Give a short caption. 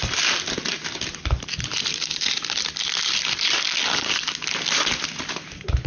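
Foil wrapper of a 2020 Donruss baseball card pack crinkling and tearing as it is worked open by hand, in irregular crackly bursts, with a few soft thumps.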